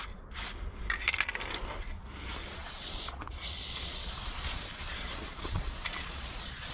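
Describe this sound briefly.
Aerosol spray-paint can hissing in bursts as paint is sprayed onto a wall.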